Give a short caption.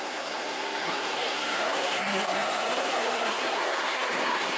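Model electric trains running on a layout's track, giving a steady mechanical rattle and clatter.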